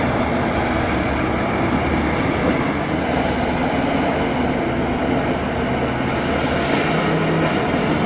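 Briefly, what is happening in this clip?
Crawler bulldozer running as it pushes through a snow pile, its diesel engine working steadily.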